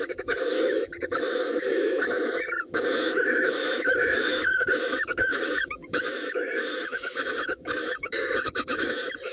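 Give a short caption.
Barn owls giving their long, wheezy hissing 'snore' call, broken by many brief gaps. This is the call barn owls make when begging food and during courtship.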